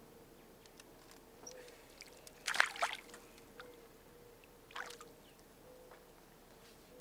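A hooked fish splashing at the water's surface beside the boat as it is reeled in: a loud splash about three seconds in and a smaller one about two seconds later as it is lifted out, over a faint steady hum.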